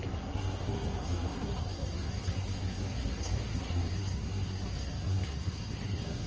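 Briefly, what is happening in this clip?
Steady low rumble of a road vehicle on the move: engine and tyre noise.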